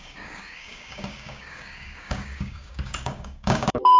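Butane gas cartridge being pushed into a portable camping stove's fitting: a faint wavering hiss of gas escaping as it seats, with a couple of sharp clicks near the end. About four seconds in, a loud steady test-tone beep cuts in.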